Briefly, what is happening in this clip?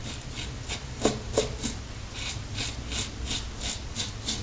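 Double-edge safety razor scraping through stubble on a lathered face in short strokes.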